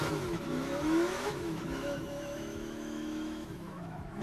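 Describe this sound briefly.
Pro drift car's engine heard from inside the cabin on a ride-along.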